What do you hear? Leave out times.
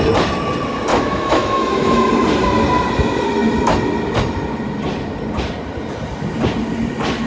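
JR East EV-E301 battery-electric train pulling in and braking: its Mitsubishi IGBT VVVF inverter whines, the pitch sliding slowly downward as the train slows, over a steady rumble. Sharp wheel clacks over rail joints come at intervals.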